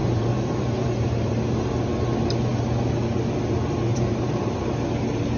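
Steady mechanical hum with one strong low tone, from a running motor-driven appliance, with two faint ticks partway through.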